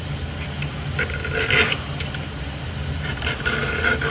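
A small metal file rasping back and forth across a muzzleloading rifle's percussion nipple, in two spells of short strokes over a steady low hum. The nipple is being filed down in diameter so that tight-fitting musket caps will seat and fire reliably.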